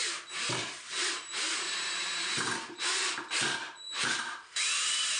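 Cordless drill-driver (Akkuschrauber) running in many short stop-and-start bursts as it drives screws into a wooden frame joint.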